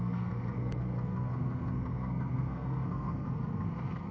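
Semi truck's diesel engine running steadily at road speed, heard from inside the cab as a low, even hum with road noise.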